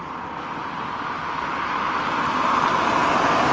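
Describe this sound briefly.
A car passing by.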